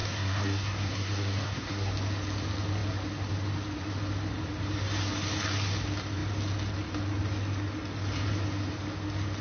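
Pork frying in a non-stick wok, sizzling as water is poured in, then stirred with a silicone spatula, with a louder hiss about five seconds in. A steady low hum runs underneath.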